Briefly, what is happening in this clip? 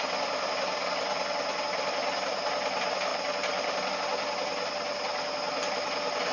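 Scheppach SD1600V scroll saw running with a steady whine, its blade sawing through 4 mm aluminium.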